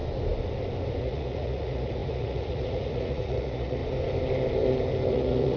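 Quadcopter's electric motors and propellers humming overhead as it comes in under auto-land. The hum grows louder and more tonal from about halfway through.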